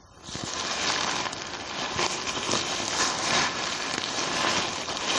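Polyester ripstop tent fly rustling as it is handled and lifted, a busy crinkling of stiff coated fabric that starts about half a second in and carries on.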